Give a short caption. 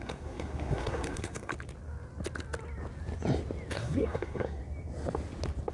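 Scattered clicks, taps and rustles of an angler handling a feeder rod and tackle on the bank, over a faint steady low hum.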